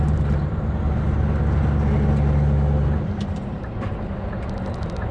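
Scania V8 truck engine heard from inside the cab, pulling with a steady deep drone that drops away about three seconds in, leaving quieter engine and road noise.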